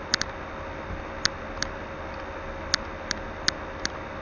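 Computer mouse buttons clicking: about nine short, sharp clicks at uneven intervals, with a quick double click just after the start, over a steady low hiss.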